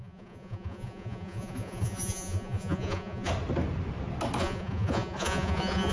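Door lock and lever handle clicking and rattling as a wooden front door is unlocked and opened: a string of sharp clicks from about halfway, the loudest near the end, over a steady background hiss that fades in at the start.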